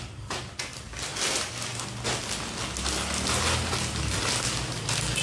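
Clear plastic bags of snack crackers crinkling and rustling as they are handled and packed into a cardboard box, with a steady crackle of small clicks throughout.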